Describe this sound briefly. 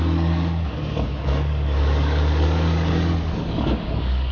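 Diesel engine of a 1984 Peterbilt 362 cabover semi pulling away under load with a heavy trailer. Its pitch climbs through each gear and drops at every shift, several times over.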